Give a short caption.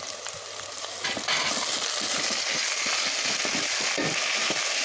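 Onions, green chillies and moong dal frying in oil in an aluminium pot, sizzling, while a spatula stirs and scrapes with frequent light knocks against the pot.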